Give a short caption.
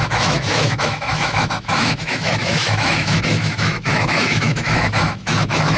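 Pencil shading on drawing paper: quick back-and-forth strokes scratching on the paper, with a few brief pauses between runs of strokes.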